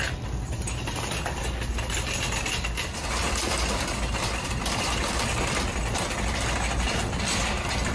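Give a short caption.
A loaded wire shopping cart rolling across a hard store floor.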